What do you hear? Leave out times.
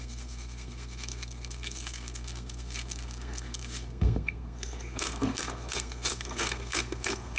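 Hand pepper mill being twisted over raw steaks.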